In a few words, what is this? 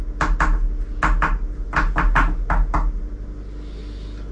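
shotgun shell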